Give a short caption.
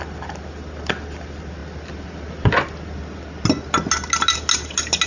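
A few separate clinks of a metal spoon on glass.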